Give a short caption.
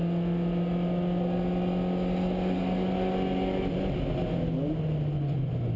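Porsche 924 race car's four-cylinder engine heard from inside the cockpit, pulling hard at steady high revs.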